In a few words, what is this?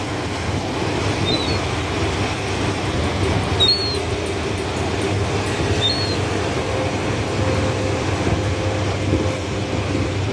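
ambient rumble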